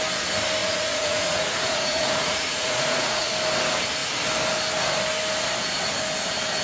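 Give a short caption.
Deerma DX115C stick vacuum cleaner running steadily at full suction, a steady whine over its motor noise, as its floor head is pushed back and forth over tile.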